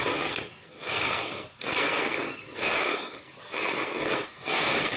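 Russell's viper hissing in a steady rhythm, one breathy hiss about every second, as the snake is being steered into a bag.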